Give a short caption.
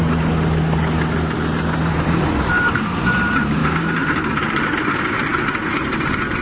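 Steady diesel-engine sound with a deep, even hum that briefly shifts pitch several times, as when revving, over a fainter whine from the Huina 1550 RC excavator's electric motors as its arm and grapple move.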